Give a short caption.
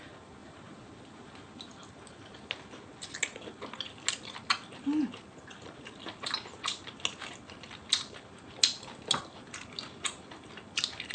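Close-miked eating: chopsticks clicking against food and dishes, with chewing, in scattered sharp clicks over a low steady background.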